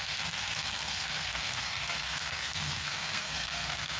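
Onion and tomato masala sizzling steadily in oil in a nonstick pan, with a few faint crackles.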